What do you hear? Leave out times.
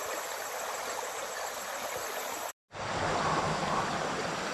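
Creek water rushing steadily over a shallow, rocky riffle.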